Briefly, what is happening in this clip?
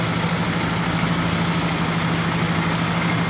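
Diesel engine of a MAN semi-truck towing a trailer-mounted fairground ride, running steadily, with several sharp hisses of its air brakes.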